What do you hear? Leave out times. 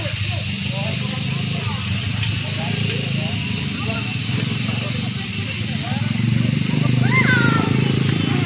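Small ATV engine running steadily at a distance as the quad bike circles a dirt track.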